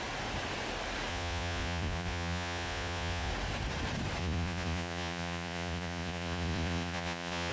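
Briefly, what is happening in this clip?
Heavy rain pouring down as a steady hiss.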